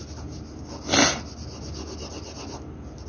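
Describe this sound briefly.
Graphite pencil shading on paper.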